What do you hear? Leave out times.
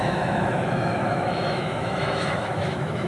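Electric ducted fan of a large radio-control model jet (JETFAN-120 PRO with an HET 800-series brushless motor) under power: a continuous whine that swoops up and down in pitch several times as the jet makes fast passes and climbs.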